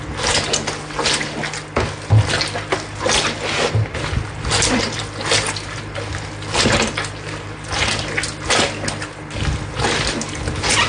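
Wet squelching and squishing of a hand kneading chopped, peeled tomatoes in a plastic bowl, pressing the juice out, in irregular squeezes several times a second. A steady low hum runs underneath.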